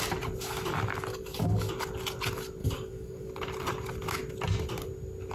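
Irregular light clicks and taps of a deck of oracle cards being shuffled by hand, with two soft thumps, one about one and a half seconds in and one near the end.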